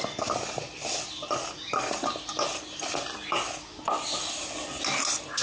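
Raw potato sticks dusted with cornflour tossed by hand in a stainless steel bowl, knocking and rattling against the metal in irregular sharp clicks.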